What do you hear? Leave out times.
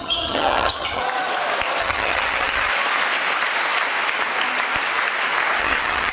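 Badminton rally with shoes squeaking on the court floor and rackets hitting the shuttlecock.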